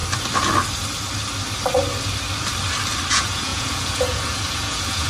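Chopped onion frying gently in melted butter in a skillet, a faint steady sizzle, with a few light scrapes and taps as a spoon stirs it around the pan.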